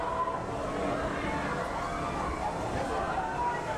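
Wind buffeting the microphone, with drawn-out voices calling in the background.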